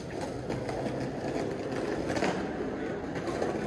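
Busy pedestrian street ambience: a continuous irregular patter of footsteps on paving with distant voices, and a sharper click about two and a half seconds in.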